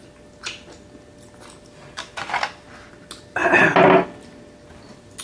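Eating and tableware sounds: a plastic fork giving light clicks and scrapes against a foil takeout tray, then a louder clatter lasting under a second about three and a half seconds in.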